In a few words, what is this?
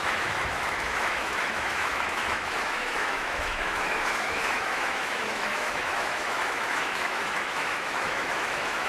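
applause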